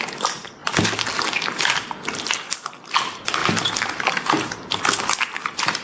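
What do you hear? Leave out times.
Hands crunching and crackling the dried crust of a water jiggly 'iceberg' slime, a crust formed by tiny foam beads that rose to the surface. Slow pressing crunches come first.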